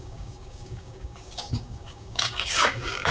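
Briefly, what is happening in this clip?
Bubble-wrap packaging being handled.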